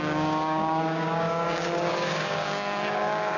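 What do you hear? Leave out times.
Historic formula race cars' engines at full throttle as a field of single-seaters accelerates up a hill. Several engine notes overlap, each rising and falling in pitch, with recurring swells of hiss as cars go by.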